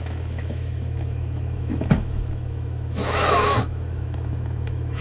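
A man sniffing twice, close to the microphone, each sniff under a second long and about two seconds apart, over a low steady hum.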